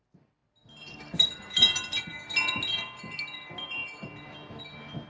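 Wind chimes ringing, with many strikes at several pitches starting about half a second in, loudest early on and thinning out toward the end.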